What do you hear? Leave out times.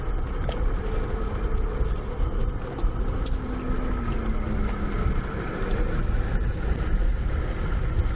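Wind buffeting the microphone on an open sailboat deck: a steady, rough low rumble.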